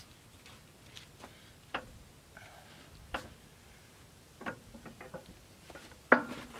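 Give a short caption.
Scattered knocks, clicks and clatter of sawn wooden boards being handled on a sawmill bed, with a few short hissing sweeps.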